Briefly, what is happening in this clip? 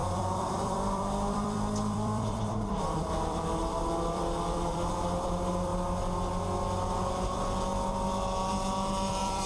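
Porsche 944 race car's four-cylinder engine heard from inside the cockpit, pulling hard with its pitch climbing steadily.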